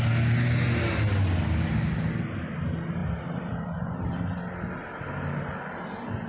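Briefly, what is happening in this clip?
Road traffic passing close by on a city street: a vehicle's engine accelerates.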